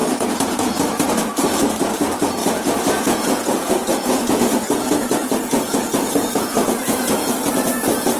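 Many wooden sticks clacked together by a marching group of girls, a steady run of sharp clacks about four or five a second.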